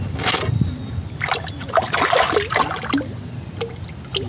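Water sloshing and splashing at the side of a bamboo raft, with scattered short clicks and knocks from handling the fishing rod and line. The splashes are busiest around the middle.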